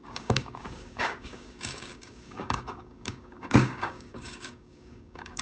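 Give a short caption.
LEGO bricks clicking: small plastic pieces being picked up, rattled and pressed onto the build, an irregular run of light clicks with a few sharper snaps.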